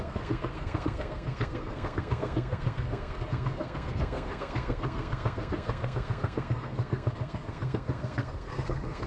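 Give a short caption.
Water sloshing and churning close against a moving pedal boat: a steady, noisy wash with an uneven low rumble.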